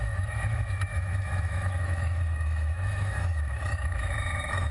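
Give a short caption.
Side-by-side UTV's engine running under way, heard from inside its open cab.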